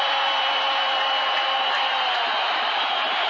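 A football commentator's long held goal shout on one steady pitch, lasting about two and a half seconds, over a steady roar of stadium crowd noise, celebrating a hat-trick goal.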